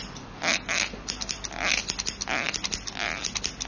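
Scissors snipping repeatedly close to the microphone: a run of sharp, quick snips with a few short swishes of the blades between them.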